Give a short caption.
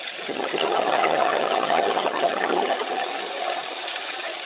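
Scuba diver's exhaled breath bubbling out of the regulator, heard underwater.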